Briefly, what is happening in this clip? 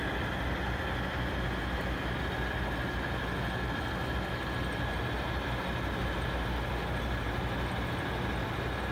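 53-inch by 20-foot Poreba engine lathe running under power.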